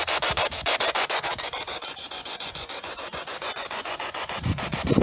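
Spirit box sweeping through radio frequencies: loud static hiss chopped into rapid, even pulses about ten times a second, with brief fragments of sound breaking through near the end.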